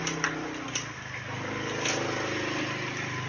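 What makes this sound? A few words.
vehicle engine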